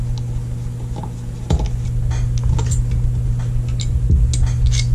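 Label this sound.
revolver parts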